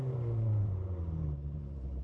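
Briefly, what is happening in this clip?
Turbocharged four-cylinder engine of a 2013 Dodge Dart with a custom-built exhaust, revved while parked.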